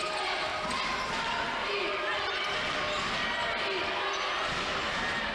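Basketball game ambience in an indoor arena: a basketball being dribbled on a hardwood court over a steady murmur of crowd voices.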